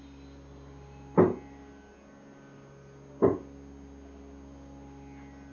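Steady electrical hum, with two short, loud bursts about two seconds apart, the first about a second in.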